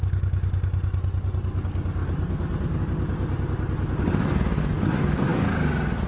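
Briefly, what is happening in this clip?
A 2006 Honda VTX1800C's 1,795 cc liquid-cooled V-twin idles steadily just after start-up.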